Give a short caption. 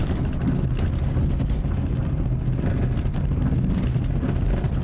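Steady low rumble of a vehicle travelling at speed on a highway: road and wind noise with engine hum.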